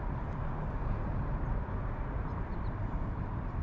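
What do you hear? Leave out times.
Steady low rumble of road traffic that does not rise or fall, with no distinct events.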